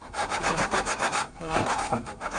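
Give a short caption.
Fiberglass-and-resin speaker pod being sanded by hand, sandpaper rubbed in quick, even back-and-forth strokes.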